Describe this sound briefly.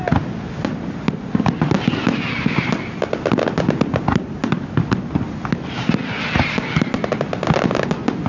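Aerial fireworks display: a dense, continuous barrage of shell bursts and crackling.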